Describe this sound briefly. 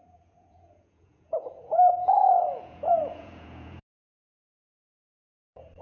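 Spotted dove (tekukur) cooing.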